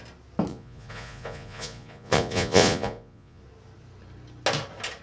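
Metallic clicks and clatters as wires are fed up through a knockout in a steel electrical panel enclosure and a surge protector is fitted against its underside: a single click about half a second in, a louder cluster around two and a half seconds in, and another near the end.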